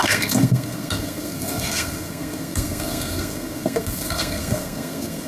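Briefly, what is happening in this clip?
Aogami carbon-steel knife blade stroked across a wet Kitayama 8000 finishing whetstone.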